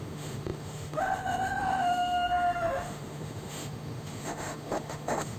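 A faint animal call: one drawn-out pitched cry lasting almost two seconds, dropping in pitch at its end. A few soft taps follow near the end.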